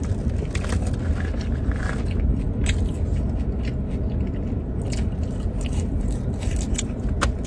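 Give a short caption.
Close-up eating sounds: chewing and crunching of crispy fries, with a plastic fork scraping and clicking in a plastic takeout container. A steady low rumble runs underneath.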